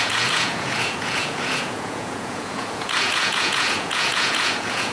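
Camera shutters firing in rapid bursts, several quick clicks at a time, in three runs of about one to two seconds each.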